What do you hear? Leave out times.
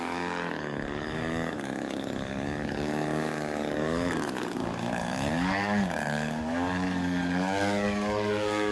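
Engine and propeller of a 103-inch Pilot-RC Laser aerobatic model plane, powered by a GP-123 engine, in flight.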